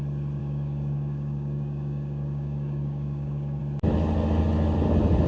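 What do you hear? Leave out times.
Ferry engine running with a steady low drone and hum, heard from on board the boat. The sound changes abruptly several times, shifting between a deeper rumble and a smoother hum.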